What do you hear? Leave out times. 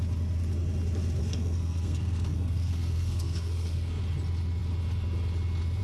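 Cessna 150's Continental O-200 four-cylinder engine running at low taxi power, heard inside the cabin as a steady low drone.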